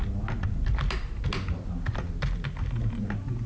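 Typing on a computer keyboard: an irregular run of key clicks, about four or five a second.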